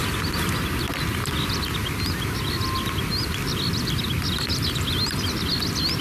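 Small birds chirping steadily in the background, with a few sharp clicks and a low steady rumble underneath.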